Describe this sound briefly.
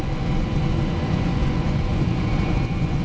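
Steady engine drone and airflow rumble inside the cabin of a Boeing 777 descending to land.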